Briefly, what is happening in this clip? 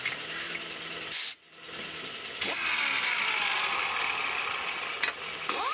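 An old pneumatic cutting tool cutting through the sheet-metal trunk floor: a loud whining cut whose pitch wavers up and down as the tool slows and picks up under load.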